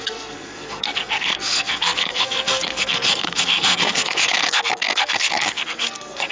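A Pekingese dog panting rapidly close to the microphone, starting about half a second in and stopping near the end.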